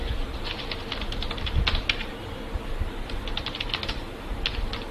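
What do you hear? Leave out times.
Typing on a computer keyboard: quick runs of key clicks in irregular bursts with short pauses between them, over a faint steady hum.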